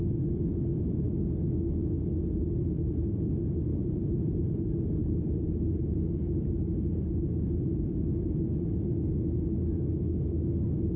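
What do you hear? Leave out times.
Cabin noise inside a Boeing 737-800: the steady low drone of its CFM56 engines and airflow, unchanging throughout.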